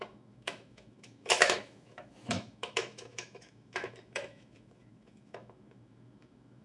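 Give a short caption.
Hard plastic clicks, taps and knocks as a toy Stihl chainsaw is handled and its battery compartment opened and fitted with batteries: scattered sharp clatters with quiet gaps.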